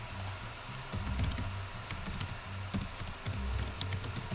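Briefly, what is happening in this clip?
Typing on a computer keyboard: irregular key clicks, some in quick runs.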